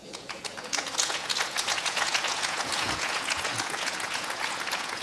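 Congregation applauding: many hands clapping, building up over the first second and then holding steady.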